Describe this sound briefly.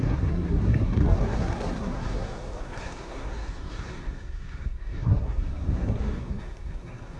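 Wind buffeting a body-mounted camera's microphone during a fast ski descent, mixed with the scrape and hiss of skis on packed snow that swells with each turn.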